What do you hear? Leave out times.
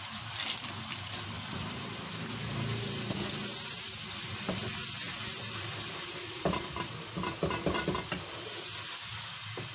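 Tomato-onion masala sizzling in a metal pot while a wooden spoon stirs it, scraping the pot.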